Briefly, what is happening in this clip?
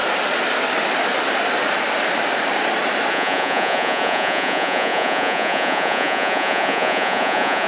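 Floodwater of a swollen river rushing over stones: a steady, even rush of water.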